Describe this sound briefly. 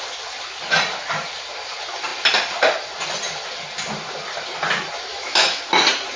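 Dishes and utensils clinking and tapping.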